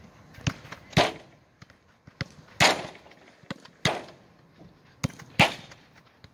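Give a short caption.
A football struck repeatedly during ball-skill training.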